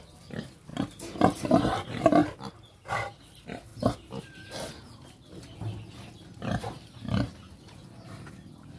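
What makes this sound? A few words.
pig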